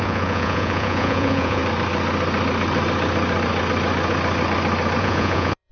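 Ingersoll-Rand road roller's diesel engine running steadily. It cuts off just before the end and a loud, sudden crash-like sound breaks in.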